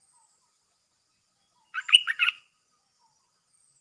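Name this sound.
bulbul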